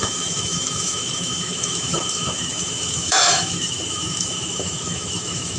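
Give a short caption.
Urad dal vadas frying in shallow oil in a non-stick pan, the oil sizzling steadily.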